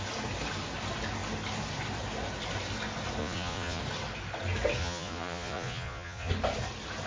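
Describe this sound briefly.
Water running steadily from a newly fitted Moen slip-on tub spout into the bathtub. Water is still bubbling out of the shower head's nozzles at the same time, which the plumber puts down to a faulty tub spout or a bad valve cartridge.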